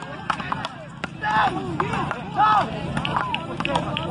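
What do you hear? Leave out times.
Voices of people talking nearby over steady open-air background noise, with frequent irregular sharp clicks and knocks.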